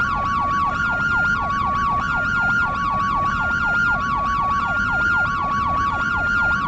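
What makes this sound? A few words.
ambulance siren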